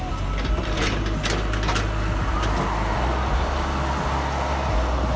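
Cat excavator's diesel engine running under load as its bucket and thumb wrench a tree stump and root ball out of the ground, with several sharp cracks of roots and wood about one to two seconds in.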